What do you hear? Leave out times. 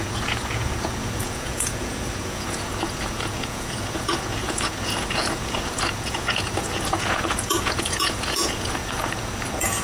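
Metal fork clinking and scraping against a plate as it mixes rice into curry stew.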